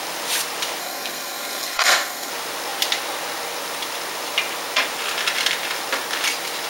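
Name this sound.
click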